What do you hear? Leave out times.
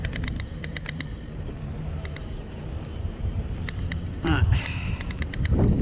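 Wind rumbling on the microphone during a bicycle ride, with scattered clicks and rattles from the bike.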